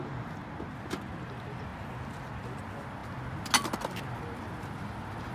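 Things being handled in a car trunk: a single click early on, then a quick cluster of sharp clicks and clinks about three and a half seconds in, over a low steady background hum.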